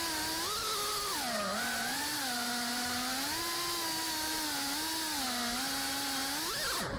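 GEPRC Cinelog 35 cinewhoop's brushless motors and ducted propellers whining, heard from on board, over a steady hiss. The pitch rises and falls with the throttle, dipping sharply and swinging back up about seven seconds in.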